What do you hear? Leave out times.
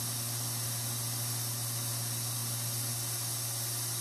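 Tormach PCNC 1100 CNC mill engraving copper.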